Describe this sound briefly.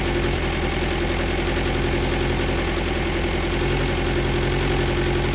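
Tuned Ford Pinto 2.2-litre SOHC inline-four engine with twin Dellorto DHLA carburettors idling steadily.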